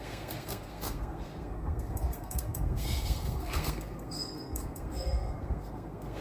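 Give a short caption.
A hand vegetable peeler scraping the skin off a bottle gourd in quick, irregular strokes, each one a short rasping click.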